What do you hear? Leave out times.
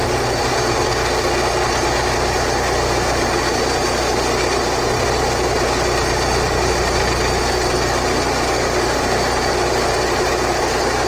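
Engine of a small horizontal boring rig running steadily under load, driving a 4 3/8-inch back reamer through a concrete block.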